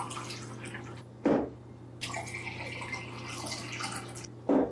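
Water pouring from a stainless steel kettle into a drinking glass, in two separate pours. Each pour is cut off by a short, sharp thud, about one and a half seconds in and again near the end.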